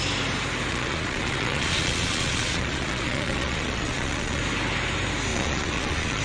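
Automatic faucet leak-test machine running: water pouring from the spout of the faucet under test makes a steady hiss over a steady low machine hum.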